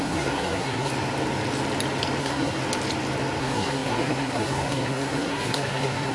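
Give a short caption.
Pizza cutter wheel rolling through a baked cheese pizza in a metal pan, with soft squishing and a few faint clicks over a steady low hum.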